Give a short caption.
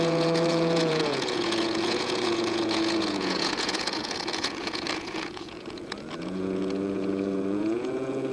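Electric motor and propeller of a Nitroplanes Easy Hawk RC plane whining as it taxis on the runway, its pitch stepping up and down with the throttle.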